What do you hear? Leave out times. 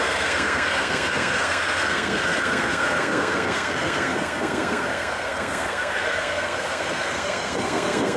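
VIA Rail LRC passenger cars rolling past, the wheels rumbling on the rails with a steady high-pitched wheel squeal.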